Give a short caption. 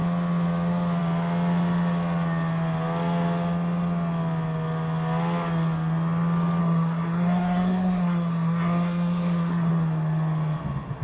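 Ski-Doo snowmobile engine revving.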